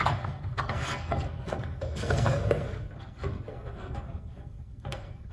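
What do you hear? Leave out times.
Handling of small 3/32 aircraft rivets: scattered light clicks and taps as they are set into the holes of a thin metal flaperon skin, with short rattles as they are picked from a dish.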